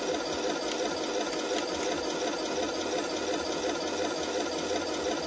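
RC model tank's sound unit playing a simulated tank engine idle through its small built-in speaker: a steady, evenly repeating chug.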